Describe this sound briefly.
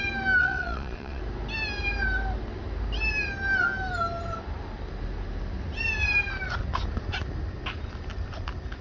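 Cat meowing.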